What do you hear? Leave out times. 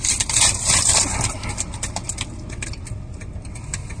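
Paper snack wrapper crinkling in quick crackly bursts as a fried snack is handled and eaten, fading to small rustles.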